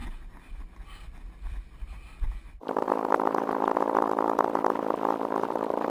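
Low wind and handling rumble on a chest-mounted action camera's microphone, with faint footfalls. About three seconds in, it switches abruptly to a loud, buzzy drone full of rapid ticks: running sounds from a fast-forwarded stretch of footage, played sped up. The drone cuts off suddenly near the end.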